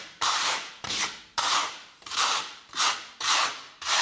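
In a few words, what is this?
plastering trowel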